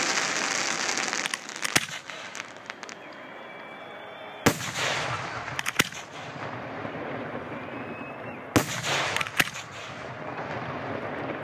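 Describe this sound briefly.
Fireworks display.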